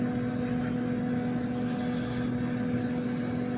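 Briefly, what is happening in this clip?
A steady low electrical hum at one pitch with its overtones, over faint room noise, with a few faint ticks.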